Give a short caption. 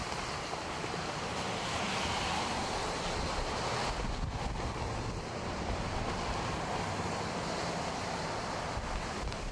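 Tropical-storm wind blowing in a steady rush, with gusts buffeting the microphone.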